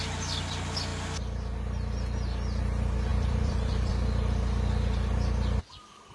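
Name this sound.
bird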